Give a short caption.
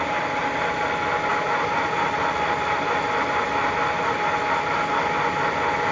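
Wilton 2035 geared-head floor drill press running with its spindle turning: a steady mechanical hum with a constant high whine over it.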